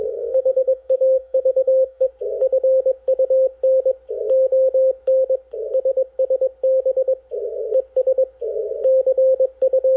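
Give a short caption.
Morse code on the 80-metre band heard through an Icom IC-746PRO transceiver in CW mode: a steady mid-pitched tone keyed on and off in dots and dashes, over band hiss passed by the narrow CW filter.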